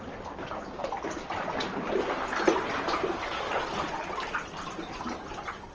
Coz-pors, Trégastel, France - Burping Water under a small cave [Coz-pors]
Les vagues font bloupbloup dans une petite cavité sous un rocher.
The waves are glougloubin a small cavity under a rock.
April 2019.
/Zoom h5 internal xy mic
France métropolitaine, France, April 2019